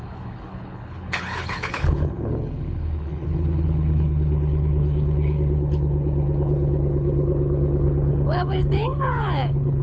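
A vehicle engine is cranked and catches about two seconds in, then settles into a loud, steady, low idle.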